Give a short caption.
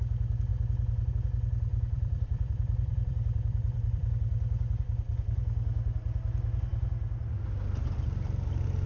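Side-by-side utility vehicle driving, its engine running with a steady low drone.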